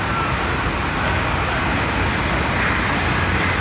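Steady traffic rumble with a faint hiss, with no single vehicle standing out.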